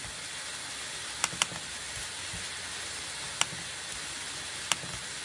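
A few sharp computer mouse clicks, a quick pair about a second in and single ones later, over steady room hiss and hum from an open microphone.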